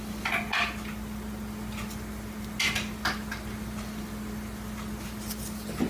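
Short scrapes and taps of a small flat paint brush on paper as rainbow name-art strokes are laid on, the two loudest about a half and two and a half seconds in, over a steady low hum.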